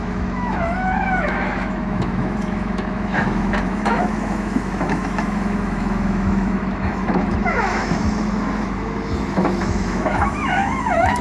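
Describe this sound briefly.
CAT backhoe loader's diesel engine running steadily under load while the rear bucket digs. Several brief wavering high squeals and scattered knocks come over it.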